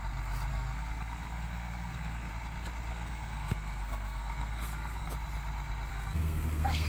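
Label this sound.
truck engine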